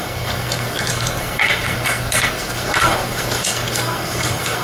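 Hands taking apart a RED Epic-MX cinema camera body: irregular small clicks and knocks of its metal parts being handled, the sharpest between about one and a half and three seconds in, over a low steady hum.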